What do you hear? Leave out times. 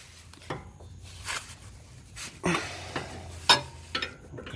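A wrench working a nut loose on the underside of a car: irregular metallic clicks and knocks, a few of them sharper and louder, as the nut is broken free for an alignment adjustment.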